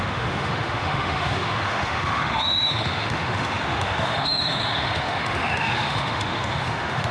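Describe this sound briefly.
Din of a large hall full of volleyball courts: many voices talking and calling at once, with scattered sharp knocks of volleyballs being hit and bouncing.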